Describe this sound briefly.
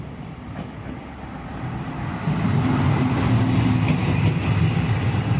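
SNCF X 73500 diesel railcar approaching and running in alongside the platform.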